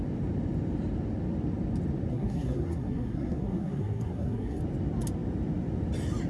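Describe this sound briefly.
Steady airliner cabin noise: the low rumble of the engines and airflow heard inside the cabin at a window seat.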